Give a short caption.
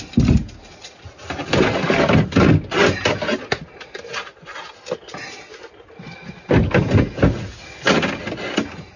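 Plastic gear being handled and set up: irregular knocks, clunks and rattles as a plastic tub, hose and frame are put in place.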